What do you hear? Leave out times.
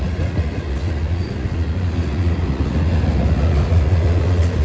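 Florida East Coast Railway freight cars rolling past: a steady low rumble of steel wheels on rail that swells and eases, with clicks over the rail joints and faint high wheel squeal.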